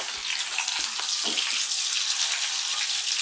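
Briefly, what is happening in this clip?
Vanjaram (seer fish) steaks shallow-frying in hot oil, a steady sizzle with many small crackles and pops as a wooden spatula turns them.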